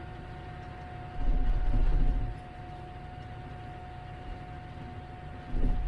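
Tractor engine running steadily, heard from inside the cab, with a thin steady whine over its drone. Twice a loud low rumble breaks in: about a second in for roughly a second, and briefly near the end.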